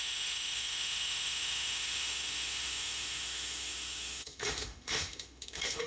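Pressure cooker venting: steam hisses out steadily under the lifted whistle weight, the pressure being released by hand. The hiss fades slowly and stops suddenly about four and a half seconds in, followed by a few sharp metal clanks.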